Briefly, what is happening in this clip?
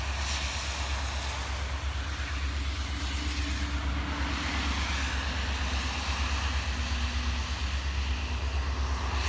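Freight train passing trackside.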